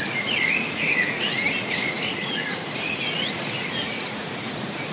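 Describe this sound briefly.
Nature ambience: crickets chirping in a steady, even pulse.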